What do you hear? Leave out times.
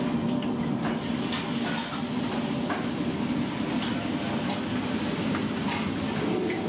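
Busy commercial Chinese kitchen: the wok range roars steadily and low, with many scattered clinks and clatters of metal ladles, woks and bowls.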